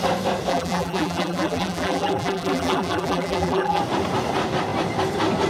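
Hudswell Clarke-built narrow-gauge steam locomotive No. 19 working past with a passenger train: a steady, even rhythm of exhaust chuffs over a hiss of steam. The carriages following behind it rattle along the rails.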